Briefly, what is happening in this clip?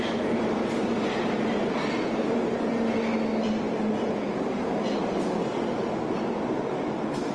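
London Underground 1972 tube stock train running into a deep-level station platform and slowing.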